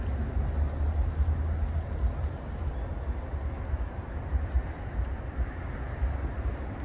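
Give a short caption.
Steady outdoor background noise: a low, fluctuating rumble under an even hiss, with no passing train.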